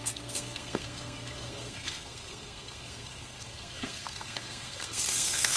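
Valspar aerosol spray paint can hissing as paint is sprayed through a stencil: a few short spurts at the start, then one steady burst of about a second near the end.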